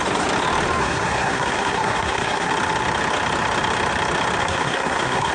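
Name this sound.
diesel engine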